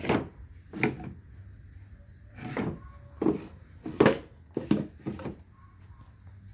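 Small wooden drawers of an old carved pyramid cabinet being slid in and out by their knobs, about seven short scraping knocks spread over a few seconds.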